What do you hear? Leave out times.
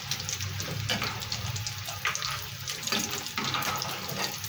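Chicken and potato cutlets shallow-frying in oil in a steel pan: a steady sizzle thick with small pops and crackles.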